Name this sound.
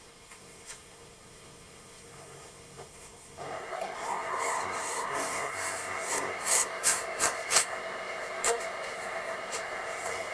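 motor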